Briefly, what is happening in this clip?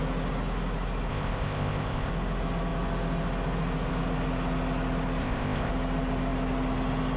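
CAT C18 inline-six turbo diesel of a 988H wheel loader running steadily.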